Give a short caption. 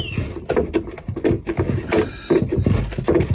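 Hand screwdriver loosening screws along the back of a plastic dashboard.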